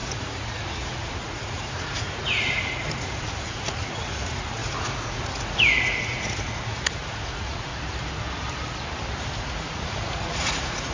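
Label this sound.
animal call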